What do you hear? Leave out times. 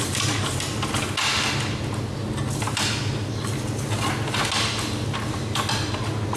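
Scattered light clicks and knocks of hands handling plastic parts and flat cables inside an opened Canon iR copier's scanner section.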